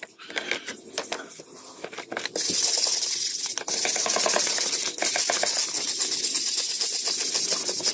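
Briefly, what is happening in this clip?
Steel wire brush scrubbing the wet, rusty steel blade of a butcher's slicer in quick back-and-forth strokes, scraping off loosened rust. The scrubbing comes in several runs with short pauses between them.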